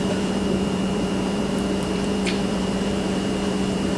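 Steady room hum: a low even tone with a faint high whine over it, unchanging throughout, and one faint brief sound about two and a half seconds in.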